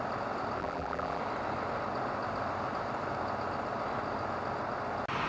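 Steady noise of a vehicle engine idling, starting abruptly and changing abruptly again near the end.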